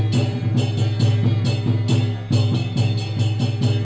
In a small temple, Binaural recordings, Sony PCM D100+ Soundman OKM II
Guanxi Township, Hsinchu County, Taiwan, 24 September 2017, 19:35